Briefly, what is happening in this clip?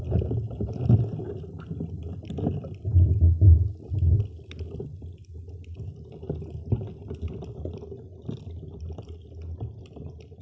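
Muffled rumble and sloshing of water around a camera held under the water, with a few sharp knocks.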